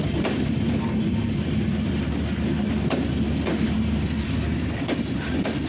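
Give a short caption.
Bangladesh Railway Intercity passenger coaches rolling past close by: a steady, loud rumble of steel wheels on the rails.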